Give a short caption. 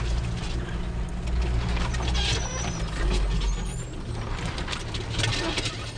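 Land Rover Discovery's 200Tdi four-cylinder turbodiesel running steadily at low speed, heard from inside the cabin, with frequent irregular scrapes and clicks as hedge branches brush along the bodywork.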